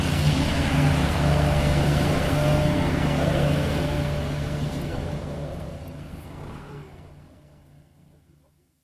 Gießen, Landesgartenschau, Deutschland - Evening lawnmowers
As the evening approaches, lawnmowers start circling the area near our studio. Heavy engines, the men wearing sound proof earphones. This and the songs of the nightinggale are the most prominent sounds around this time of the day. Recorded with a zoomH4N